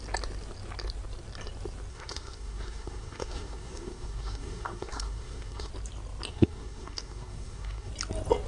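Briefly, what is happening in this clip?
Close-miked chewing of a mouthful of beef rendang.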